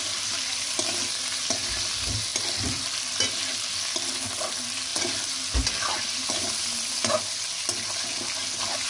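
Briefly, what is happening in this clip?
Raw chicken pieces frying in hot oil in a steel pot.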